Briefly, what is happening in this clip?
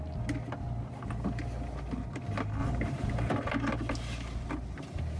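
Scattered plastic clicks and taps as a wireless charging pad is shifted and seated on a car's center-console charging panel.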